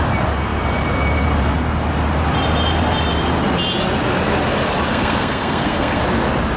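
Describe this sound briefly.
Road traffic passing close by: cars and minibuses driving through a roundabout, engines and tyres making a steady loud noise.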